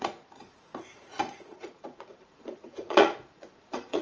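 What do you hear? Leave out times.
Thin pane glass clicking against the bench.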